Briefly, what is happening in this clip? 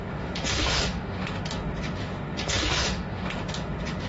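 Cats' claws scrabbling on a wooden tabletop as kittens jostle against their mother.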